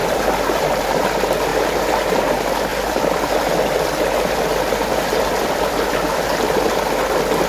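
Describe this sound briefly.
Water rushing and churning steadily in a whirlpool, an unbroken even rush.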